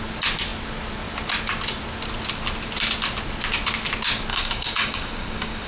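Computer keyboard typing, faint keystrokes in short bursts with pauses between them.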